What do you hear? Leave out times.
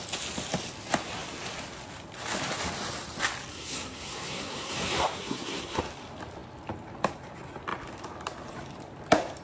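Gift being handled and unwrapped: wrapping and packaging rustling, with scattered sharp clicks and knocks.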